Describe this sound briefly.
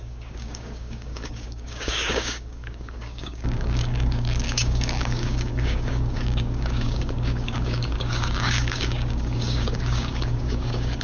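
Close-up eating sounds: chewing, small mouth clicks and bites, later biting into an In-N-Out Double-Double burger held in its paper wrapper.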